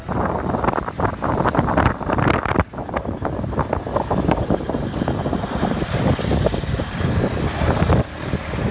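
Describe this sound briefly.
Motorcycle engine running steadily while riding, with wind buffeting the microphone.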